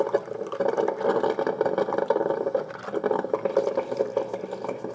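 Mixpresso single-cup coffee maker's brewing noise: a steady bubbling gurgle as hot water is pushed through at the end of its brew cycle, easing briefly about two and a half seconds in.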